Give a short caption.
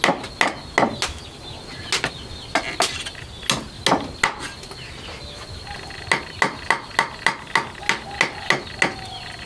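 Cleaver chopping a catfish on a wooden chopping block.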